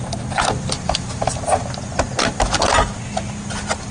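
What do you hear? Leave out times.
Small irregular plastic clicks and taps as the cassette control buttons of a Sony CFM-101 radio-cassette are worked into their rubber covers and snapped into place.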